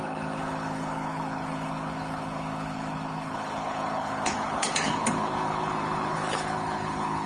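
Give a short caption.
Pressure-washer lance spraying water over a truck's chassis, over a steady machine hum.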